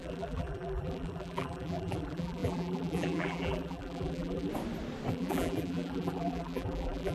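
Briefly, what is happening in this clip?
Airport terminal ambience: murmur of passengers' voices and footsteps with the rolling rumble of suitcase wheels on the hard stone floor.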